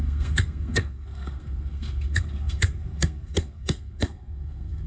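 Small hammer striking a brick to chip it, about eight sharp knocks, the last five coming quicker, about three a second.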